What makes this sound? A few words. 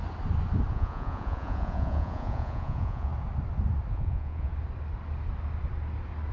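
truck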